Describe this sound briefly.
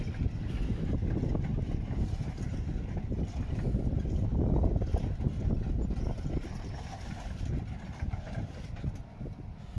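John Deere 6155R tractor's six-cylinder diesel running steadily while it pulls a drag-hose slurry injector across grassland.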